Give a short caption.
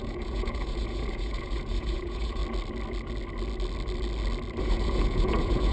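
Mountain-bike ride noise picked up by a bike- or helmet-mounted action camera: a steady muffled rumble of tyres and wind.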